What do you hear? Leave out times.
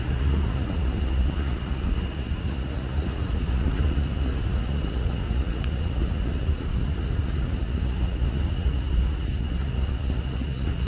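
Steady chorus of night insects, mostly crickets, a continuous high chirring at two pitches, over a low rumble.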